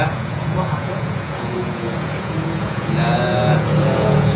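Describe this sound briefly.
A steady low hum from an unseen machine runs under the whole stretch. Voices talk over it.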